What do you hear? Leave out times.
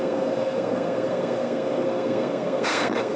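1984 Casablanca Four Seasons ceiling fan running at speed 5 of 6 on its first-generation Inteli-touch control, with a steady motor hum and the rush of air off the cane blades.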